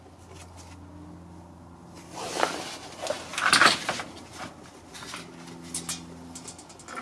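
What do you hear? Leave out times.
Small metal clicks and handling noise as a steel bracket and its bolt and nut are fitted to a steel MOLLE panel with gloved hands.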